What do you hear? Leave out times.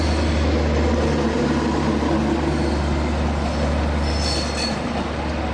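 Coaches of a Bangladesh Railway intercity passenger train rolling past close by: a steady loud rumble of wheels on rails, with a few brief high wheel squeals.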